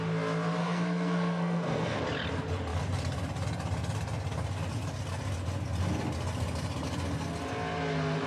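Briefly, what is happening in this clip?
Drag-racing cars launching at full throttle.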